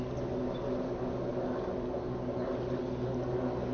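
Steady low hum of the Cape Cod Canal railroad lift bridge's lift machinery running.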